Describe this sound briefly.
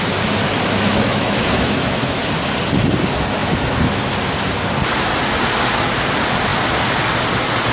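Steady, dense hiss of typhoon rain and wind, with a few faint knocks.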